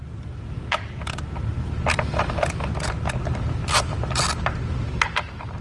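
Ratchet wrench clicking in short, irregular runs as the 10 mm bolts holding a plastic engine cover are backed out, with a steady low hum underneath.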